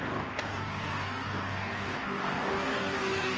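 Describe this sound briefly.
Road traffic noise: a steady rush of car engines and tyres.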